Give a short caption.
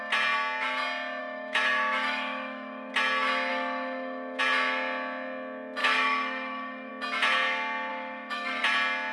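Three church bells cast in Gescher, struck in place by hammers rather than swung, ringing together.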